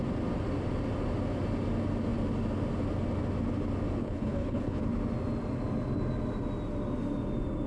Belleville, Paris, France - Lavarie, Belleville
Lavarie
Zoom H4n
August 2014